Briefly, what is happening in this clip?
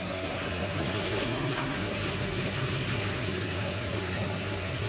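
Pickup truck towing a lawn-equipment trailer.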